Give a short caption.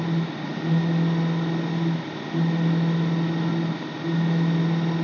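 Haas VF-6 CNC milling machine cutting a block of 4140 pre-hard steel under flood coolant, with coolant spray hissing throughout.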